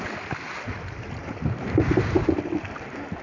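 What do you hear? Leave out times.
Wind buffeting the microphone over the wash of choppy sea against a small wooden sailing raft.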